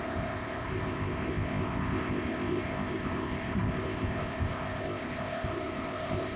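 Voron 2.4 3D printer running a print: its Afterburner toolhead's cooling fans and stepper motors make a steady hum with a few steady whining tones as the toolhead moves.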